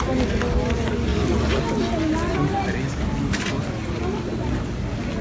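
Indistinct voices of several people talking in the background, none clearly, over a steady low rumble.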